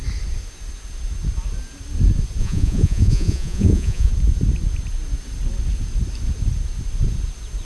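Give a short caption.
Wind buffeting the camera microphone: a low rumble that swells and drops in irregular gusts.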